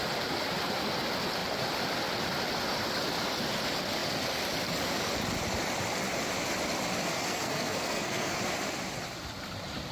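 Creek water running over boulders and through small riffles: a steady rush and gurgle that drops a little in level near the end.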